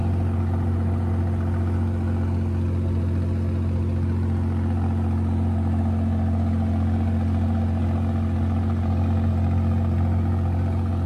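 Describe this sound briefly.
Massey Ferguson tractor's diesel engine running at a steady, unchanging pitch while the tractor drives along the road.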